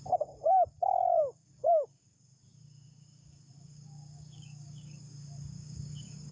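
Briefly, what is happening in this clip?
Spotted dove cooing.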